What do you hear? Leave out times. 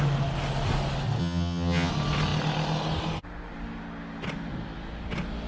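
Motorcycles riding past one after another, their engine notes rising and falling with throttle and gear changes. The sound switches abruptly from one bike to the next several times.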